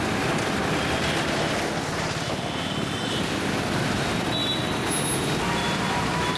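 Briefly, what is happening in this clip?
Steady city road traffic noise from passing vehicles.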